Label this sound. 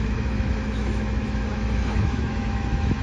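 backhoe loader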